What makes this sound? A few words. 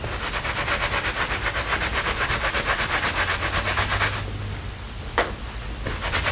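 towel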